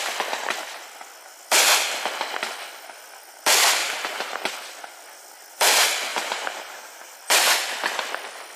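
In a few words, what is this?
firework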